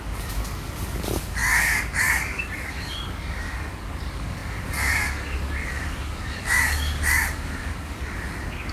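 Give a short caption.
Crows cawing off and on, in short runs of one to four caws, over a steady low background rumble.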